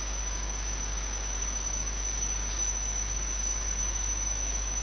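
Steady low electrical hum and a constant high-pitched whine over faint hiss, unchanging throughout.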